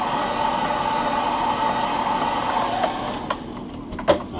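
Hand-held hot-air dryer blowing steadily on a freshly painted lure, with a faint whine in its rush. Its noise eases off after about three and a half seconds, and a few clicks and a sharp knock follow as it is put down.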